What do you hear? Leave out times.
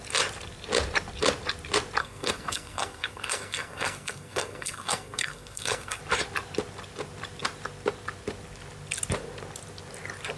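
Close-miked chewing and crunching while eating spicy som tam with crisp raw vegetables.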